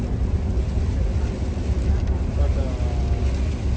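Steady low rumble of a coach bus's engine and tyres heard from inside the moving bus, with faint voices about three seconds in.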